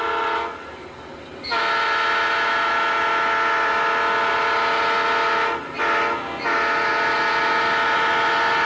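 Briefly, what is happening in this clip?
Diesel locomotive's multi-tone air horn sounding the grade-crossing signal: two long blasts, a short one and a final long one.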